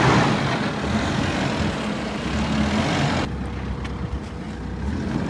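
Force Gurkha's diesel engine running as the SUV works through loose sand, with a loud rushing hiss over it. The hiss stops suddenly about three seconds in, leaving the low, steady engine sound.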